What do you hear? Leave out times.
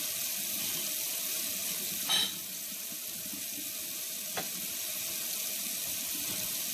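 Tap water running steadily into a sink.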